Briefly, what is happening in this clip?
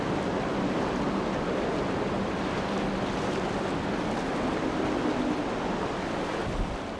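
Motorboat engines and the rush of water and wake in choppy inlet water.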